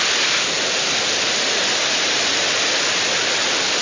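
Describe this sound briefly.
Steady rushing wind noise: airflow over a camera mounted on a DG-100 sailplane in gliding flight, with no engine.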